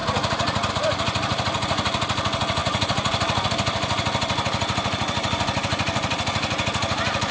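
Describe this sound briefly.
Small engine of a water pump running at a steady speed with a fast, even pulse, pumping water out of a fish pond.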